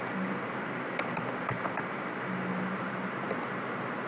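Computer keyboard keys clicking as code is typed: about seven separate, irregular keystrokes over a faint steady hiss.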